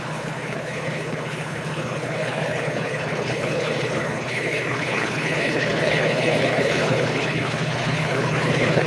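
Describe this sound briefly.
Diesel freight locomotives hauling a long train of hopper wagons: a steady low engine drone that grows louder as the train approaches.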